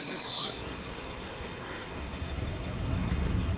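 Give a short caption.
A shepherd's whistle giving commands to a working sheepdog: a long note that rises and holds, two short rising notes, another long held note that sags slightly.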